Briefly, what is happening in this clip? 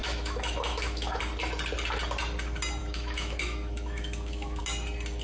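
Raw eggs being beaten in a bowl with a kitchen utensil: quick clicks and clinks of metal against the bowl, in bursts with short pauses between. A steady low hum runs underneath.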